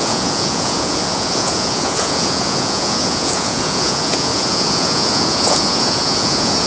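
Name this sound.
insects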